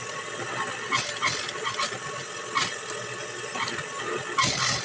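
Juki industrial sewing machine's motor running with a steady hum, with a few scattered clicks and knocks.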